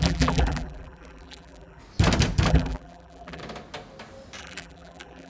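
Fists pounding on a wooden door in two loud bouts of rapid blows, about two seconds apart, followed by a few faint knocks.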